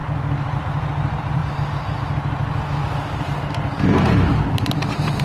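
Yamaha Wolverine RMAX2 1000's parallel-twin engine idling steadily. About four seconds in, a sudden louder rush joins it, followed by a few sharp clicks.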